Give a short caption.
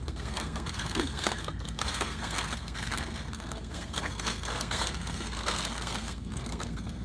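Clear plastic bags of diamond-painting drills crinkling as they are handled and bundled together: a continuous run of small crackles.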